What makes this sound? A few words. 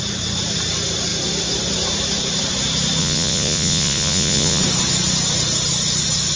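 engine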